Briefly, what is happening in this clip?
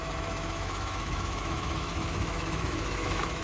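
Side-loading garbage truck on an Iveco Acco chassis: its diesel engine runs throughout while the lifting arm tips and sets down a wheelie bin with a few sharp clunks.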